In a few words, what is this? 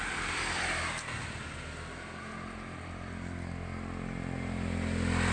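vehicle engine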